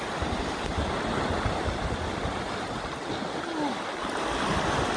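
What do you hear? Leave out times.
Sea waves washing against shoreline rocks.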